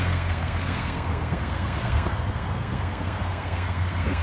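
Police motorcycles and convoy cars driving slowly past at close range: steady engine and road noise that swells as a motorcycle passes about four seconds in.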